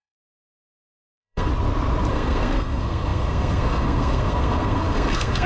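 Silence for about a second and a half, then steady wind buffeting on the microphone and road rumble from a bicycle ride. Near the end a man gives a loud, drawn-out yell, held for about a second.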